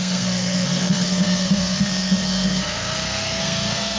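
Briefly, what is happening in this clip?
Electric angle grinder running steadily, its abrasive disc grinding down a chopper's wooden handle.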